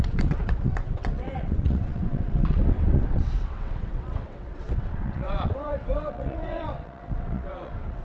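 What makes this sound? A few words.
voices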